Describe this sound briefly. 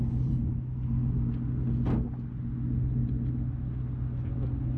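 Pickup truck engine idling steadily.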